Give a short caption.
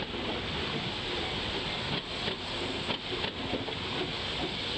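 Fukuoka City Subway 2000 series six-car electric train running slowly past under a speed restriction, its wheels knocking over the rail joints many times over a steady hiss.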